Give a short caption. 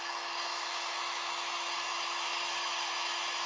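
A small electric blower runs steadily with a rushing airflow and a steady hum, blowing freshly drawn eyeliner dry.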